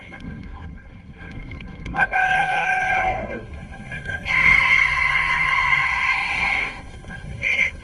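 Two long, high, held vocal calls, the second higher and louder, each steady in pitch and dropping away at its end; shorter calls begin near the end.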